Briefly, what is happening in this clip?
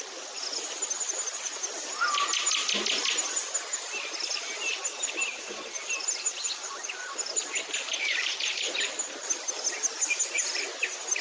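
Songbirds singing.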